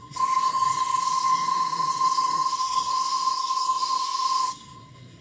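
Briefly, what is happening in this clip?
Orenstein & Koppel narrow-gauge steam locomotive's whistle blowing one steady note with a hiss of steam.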